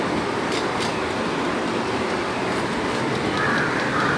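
A couple of faint clicks from the electric steamer's timer dial being turned, about half a second in, over a steady background hiss.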